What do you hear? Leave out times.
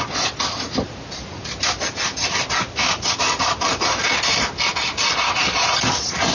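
Scissors snipping around the edge of patterned paper glued to a paper envelope, with the paper rustling as it is handled: a quiet run of small, irregular clicks and rustles.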